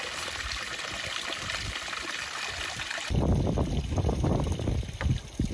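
Spring water pouring and splashing from a spout over a basket of greens being rinsed. About three seconds in, this cuts off abruptly to uneven wind rumble on the microphone, with a few light ticks.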